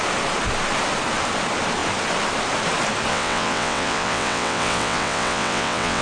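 Fast-flowing stream running high, rushing with a steady, even hiss of water. There is a faint low thump about half a second in.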